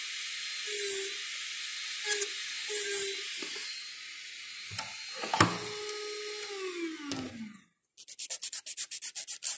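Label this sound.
nail drill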